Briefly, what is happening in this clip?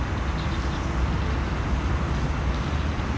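Outdoor background sound: a steady low rumble.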